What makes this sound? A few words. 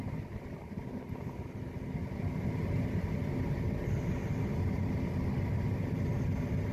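combine harvester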